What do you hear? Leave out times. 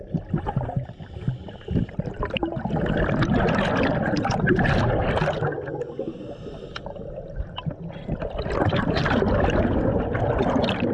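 Scuba diver breathing through a regulator underwater.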